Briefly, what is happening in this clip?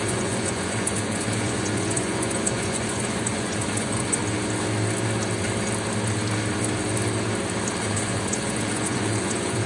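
Goldfish aquarium running: water bubbling and trickling continuously over a steady low hum from the tank's aeration equipment.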